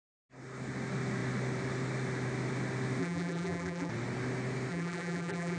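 Small electric fan in a miniature air-conditioner outdoor unit running with a steady whir and a low hum, starting abruptly about half a second in.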